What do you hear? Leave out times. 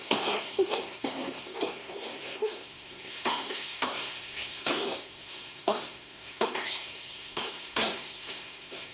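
Diced meat sizzling in a wok while a slotted spatula stirs it, with frequent irregular clacks and scrapes of the spatula against the pan.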